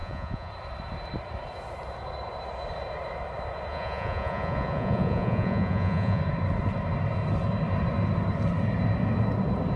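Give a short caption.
Jet airliner's engines on the runway.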